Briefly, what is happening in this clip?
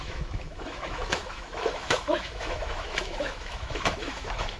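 A hooked catfish thrashing at the water's surface, with several sharp splashing slaps over the steady rush of flowing river water.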